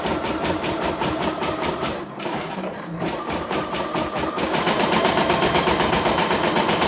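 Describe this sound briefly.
A CNY E960 computerised embroidery machine stitching, with a fast, even needle rhythm.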